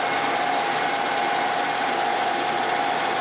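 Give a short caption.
A 24-inch Kindt-Collins Master disc sander, Model C, running steadily.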